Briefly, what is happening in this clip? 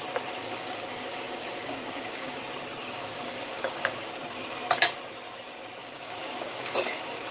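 Chicken wings simmering in a wok of bubbling chilli broth, a steady bubbling hiss.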